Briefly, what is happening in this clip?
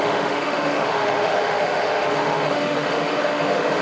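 Kubota 75 hp tractor's diesel engine running at a steady pace, heard from inside the cab while driving.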